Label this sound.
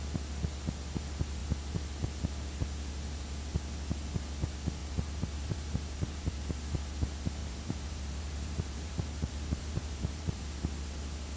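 hum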